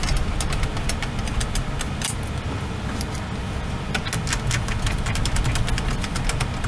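Small laptop screws being set in place and driven with a screwdriver through a heatsink shroud into the fan and heatsink mounts: scattered light clicks and ticks, one sharper click about two seconds in, over a low steady hum.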